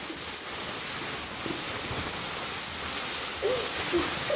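Large crumpled sheets of aluminium foil being shaken and waved about, a loud continuous crinkling rustle.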